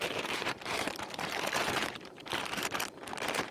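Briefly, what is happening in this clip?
A plastic bag of baby spinach and a freeze-dried meal pouch crinkling and rustling as the spinach is tipped and stuffed into the pouch.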